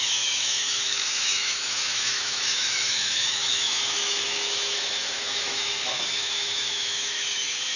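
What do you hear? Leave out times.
Angle grinder grinding steel steadily, its high whine sinking slowly in pitch as it works under load.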